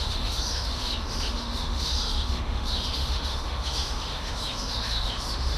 Lewes, UK - Starling Roost
A mixture of Starlings and House Sparrows can be heard in several bushes along this path chattering away as the sun starts to set. On one side of the path is the River Ouse and the other a Tesco car park.
Tascam DR-05 with wind muff wedged into bushes. Can also hear traffic on the A2029 Phoenix Causeway and a number of people walking by.
15 February 2017, 17:05